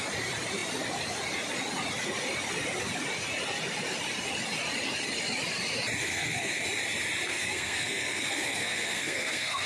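Water rushing and splashing over shallow rock ledges of a river cascade. It is a steady rush that turns brighter and hissier about six seconds in.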